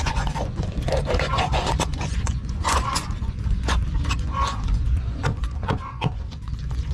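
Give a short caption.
Cleaver chopping a raw chicken on a thick wooden chopping block.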